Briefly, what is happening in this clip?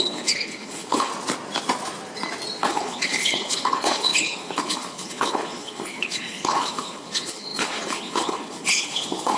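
Tennis rally on a hard court.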